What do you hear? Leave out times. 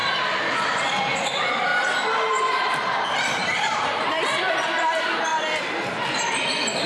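Basketball game sound in a gym: a ball bouncing on the hardwood floor, sneakers squeaking, and indistinct voices of players and spectators echoing in the large hall.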